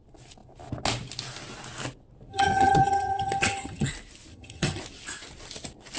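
A yellow box cutter slits the packing tape on a cardboard box, with scraping and a few sharp knocks as the box is handled. About two seconds in, a single chime-like ding rings out and dies away over about a second.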